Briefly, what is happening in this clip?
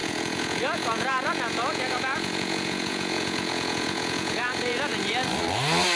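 Stihl MS 381 two-stroke chainsaw engine running, revved by the throttle in quick blips that rise to a high whine and drop back to a steady idle.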